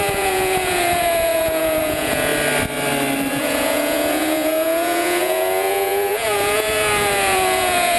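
Racing sport motorcycle engine heard from onboard: the note falls through a corner, then climbs steadily as the bike accelerates out. About two-thirds in it breaks sharply and falls again. Wind rushes over the microphone throughout.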